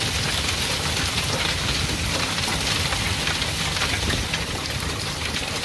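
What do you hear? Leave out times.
Hail and heavy rain pelting a porch and its railing, with runoff pouring off the roof edge: a loud, steady, dense patter over a low rumble.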